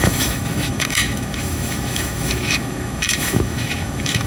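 A few light, sharp plastic clicks and taps as a cassette adapter's plastic shell is handled and turned in the fingers, the loudest about a second in.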